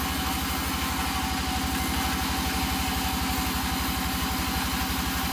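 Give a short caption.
Large band sawmill ripping a teak beam lengthwise: a steady machine hum at an even pitch under a loud, even noise of the blade cutting through the wood.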